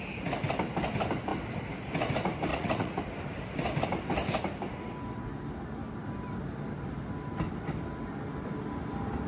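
Train running on the rails: the wheels clatter over rail joints in a rhythmic clickety-clack, and a faint steady tone joins about halfway through.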